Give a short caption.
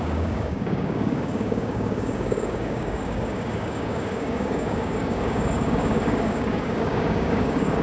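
Heavy-lift helicopter hovering close overhead with a load on a long cable.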